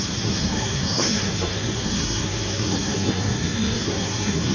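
Outdoor forest ambience: a steady high hiss with a short rising chirp repeating about every second and a half, the clearest about a second in, over a low steady hum.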